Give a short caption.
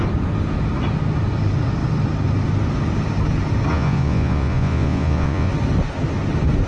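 Excavator diesel engine running steadily under load.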